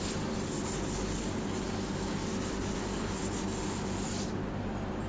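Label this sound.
chalkboard eraser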